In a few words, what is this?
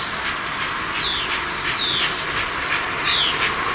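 songbird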